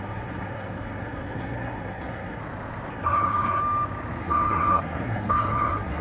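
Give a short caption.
JCB telehandler's diesel engine running steadily as it handles logs.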